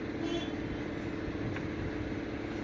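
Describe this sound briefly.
Street traffic: small motorcycle and vehicle engines running steadily.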